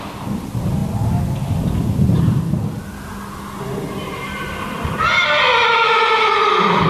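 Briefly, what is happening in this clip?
A horse whinnying.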